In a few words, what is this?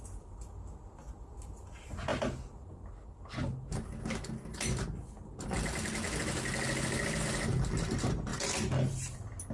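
sewing machine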